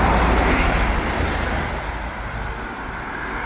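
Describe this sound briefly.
A car passing by on a city street.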